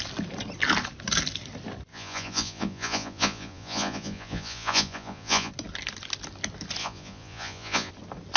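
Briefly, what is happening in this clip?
Slime being kneaded and squeezed by hand.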